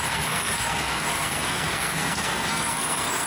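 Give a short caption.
Märklin model trains running on their track: a steady mechanical running noise of wheels and motors.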